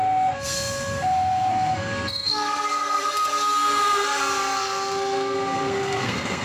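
Horn of a CC206 diesel-electric locomotive sounding in long held blasts that step between pitches, over the rumble of the passing train. A sharp break comes about two seconds in.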